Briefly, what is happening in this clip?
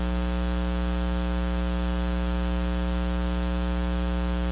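Steady electrical mains hum with a buzzing stack of overtones, unchanging throughout, picked up in the broadcast audio feed.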